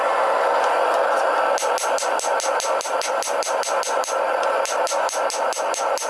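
Hand hammer striking a glowing bar of bloom steel on an anvil in rapid, even blows, about five a second, starting about two seconds in with a short pause a little past the middle. A steady rushing noise runs underneath.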